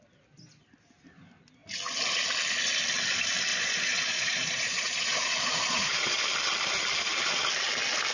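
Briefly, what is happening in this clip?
Fish pieces frying in hot oil in an iron kadai.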